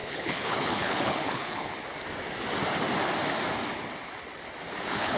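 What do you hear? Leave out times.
Small sea waves breaking and washing over a pebble beach.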